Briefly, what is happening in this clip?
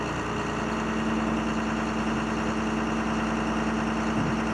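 Diesel engine of a fire-brigade aerial platform truck running steadily with a constant hum while it powers the boom's hydraulics.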